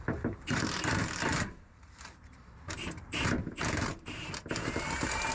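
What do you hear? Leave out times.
Hand tools and a cordless power ratchet working on bolts under a car: scattered metal clanks and scraping.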